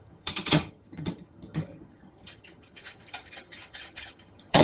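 Metal hand tools and small hardware being handled: a run of small metallic clicks and rattles, with two louder clattering bursts, one about half a second in and one about four and a half seconds in.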